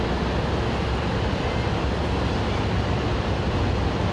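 Steady low rumble of outdoor harbour ambience at a ferry quay, even throughout with no distinct events.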